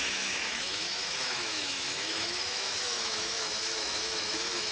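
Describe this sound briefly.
Electric angle grinder with a hoof-trimming disc grinding a cow's hoof.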